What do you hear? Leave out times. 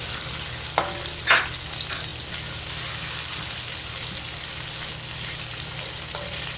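Chopped red onion sizzling as it fries in hot oil with ginger and garlic in a stainless steel pan, stirred with a plastic spoon: a steady sizzle.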